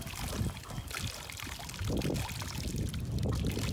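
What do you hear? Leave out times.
Pool water splashing and sloshing unevenly as a German Shorthaired Pointer paddles through it with a ball in its mouth.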